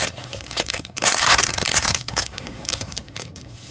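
Foil wrapper of a Topps Chrome baseball card pack crinkling and tearing as it is ripped open and the cards are pulled out, loudest from about a second in, then fading away.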